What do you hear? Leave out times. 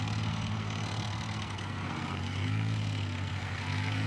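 Leopard 2 tank's V12 diesel engine running and revving as the tank drives, the note rising and falling over several shots that change abruptly.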